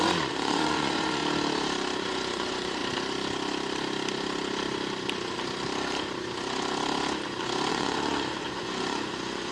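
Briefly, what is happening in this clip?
Quad bike engine running and revving.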